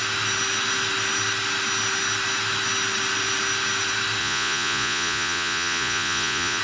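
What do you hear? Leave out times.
DeWalt cordless drill running at a steady high speed, spinning a brass rifle case while a polishing cloth is pressed against it. The motor whine holds level.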